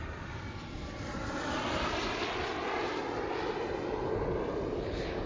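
Gas turbine of a large model jet running as the jet rolls along the grass after landing, a steady rushing jet noise that swells about one and a half seconds in as it comes closer.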